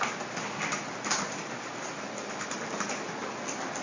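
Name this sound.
note-taking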